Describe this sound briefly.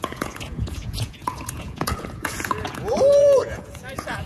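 Pickleball paddles hitting the ball: sharp pocks at irregular intervals, from this court and the courts around it, over background voices.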